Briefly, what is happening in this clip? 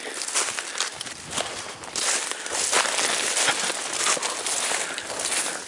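Footsteps crunching and crackling through dry fallen leaves and twigs on a woodland floor, in irregular steps.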